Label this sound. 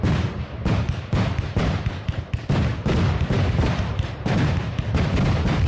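fireworks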